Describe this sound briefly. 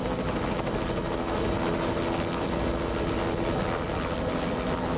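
Helicopter engine and rotor running steadily and loudly, heard from inside the cabin as the helicopter lifts off.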